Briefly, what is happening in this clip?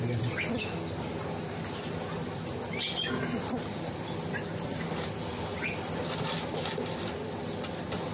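Rustling and handling noises as paper and a plastic bag are handled.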